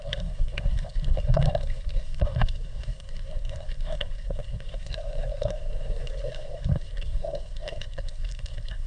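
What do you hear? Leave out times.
Underwater sound picked up by a GoPro in its waterproof housing.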